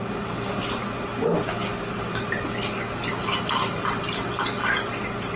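A dull knock a little under one and a half seconds in, then red wine poured from a bottle into a glass container over a raw Cornish game hen, with irregular small splashes and drips.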